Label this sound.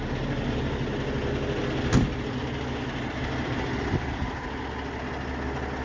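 truck engine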